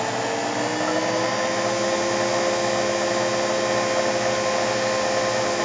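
Small electric motor of the model-train tester running with a steady whine of several pitches over a hiss, the pitch edging up in the first second and then holding. The noise is the tester's motor; the geared micro motor turning the arm is very quiet.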